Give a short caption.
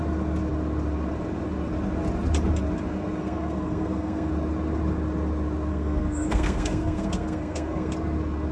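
Bobcat E50 mini excavator's diesel engine running steadily with a constant hum while its hydraulics work the boom, heard from inside the cab. Occasional clicks and knocks sound over it.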